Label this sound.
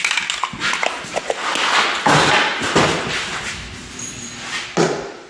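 spray can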